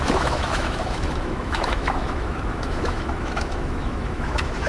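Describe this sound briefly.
Steady rush of river water below a dam.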